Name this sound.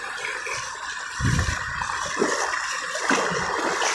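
river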